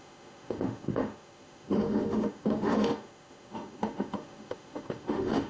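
The steel bolt of a homemade bolt-action rifle being worked by hand in its receiver: two sharp metal clicks, then a rattling, scraping slide of metal on metal, then a few lighter clicks and knocks on a wooden table.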